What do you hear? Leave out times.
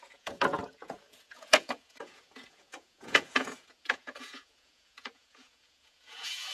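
Green bamboo poles knocking and clattering against each other as they are handled, and a machete striking and trimming them in sharp, irregular chops.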